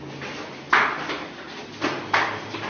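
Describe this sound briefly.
A welded steel rebar frame clanking and knocking irregularly, about a dozen short metallic knocks with brief ringing, as it is carried up a staircase and bumps against the steps and railing.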